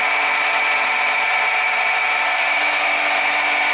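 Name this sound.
abrasive chop saw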